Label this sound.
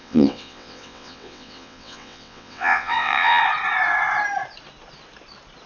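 rooster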